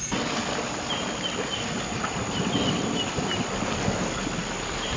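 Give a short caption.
Forest insect chorus.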